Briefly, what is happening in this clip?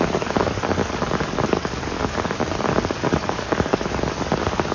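Heavy rain pouring steadily, pattering on the tent, leaves and forest floor. A low rumble swells up a few times underneath it.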